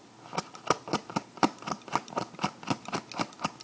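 A quick, even run of short, sharp taps, about five a second, starting about half a second in.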